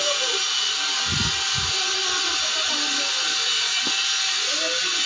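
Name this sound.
machine noise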